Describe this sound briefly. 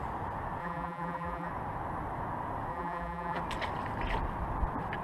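Steady hiss of outdoor background noise.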